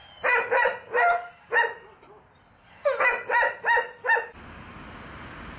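Caged shelter dog barking: a run of four sharp barks, a pause of over a second, then five more in quicker succession. About three-quarters of the way in the barking gives way to a steady, quieter background hum.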